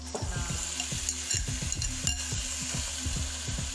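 Raw mutton pieces sizzling as they go into hot masala paste and mustard oil in a wok, the hiss picking up shortly after the start. Short knocks and scrapes of the meat and the spatula against the pan run through it.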